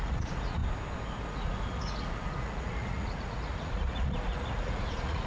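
Riverbank ambience: low wind rumble on the microphone, faint scattered bird chirps and a few soft handling bumps. Near the end a short burst of sharp clicking noise starts.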